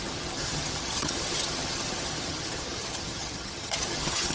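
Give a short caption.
Fillet knife cutting along a pike's backbone to free a fillet: faint wet slicing with a few scattered sharp clicks.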